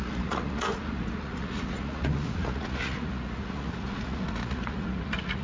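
Small metal clicks and taps from handling a float-valve rod and its fittings, a few scattered single ones and a quick cluster near the end, over a steady low rumble.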